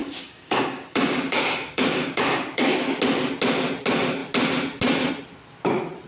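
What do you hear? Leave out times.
Hammer driving nails into wooden formwork boards: a few scattered blows.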